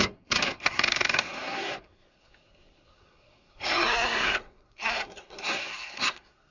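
20V cordless impact driver with a socket spinning on a rear suspension arm bolt, run in several trigger bursts: a long run of over a second about half a second in, another about three and a half seconds in, and short pulls near the end.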